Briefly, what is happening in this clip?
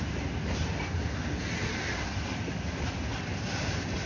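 Rake of open freight coal wagons rolling past on the track: a steady rumble and clatter of steel wheels on rail, with brief higher-pitched wheel squeals a few times.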